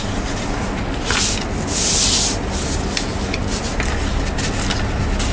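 Origami paper rustling as hands handle and fold it: a short swish, then a longer, louder sliding swish about two seconds in, followed by small crackles and taps as the sheet is folded and creased.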